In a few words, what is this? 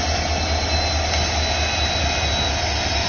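diesel locomotive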